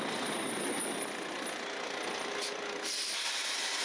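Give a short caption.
Heavy-duty tow truck's diesel engine running steadily while it manoeuvres with a pickup on its underlift.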